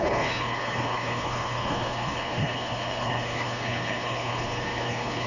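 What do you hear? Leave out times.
Electric hair clippers running with a steady hum as they cut hair.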